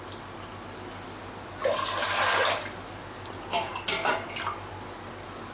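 Water poured from a steel tumbler into a pressure cooker, one measured tumblerful at a time: a short splashing pour about two seconds in, then a few metal clinks as the tumbler dips back into a steel water pot.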